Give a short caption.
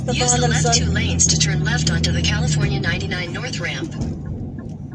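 An indistinct voice over the steady road noise inside a moving car's cabin.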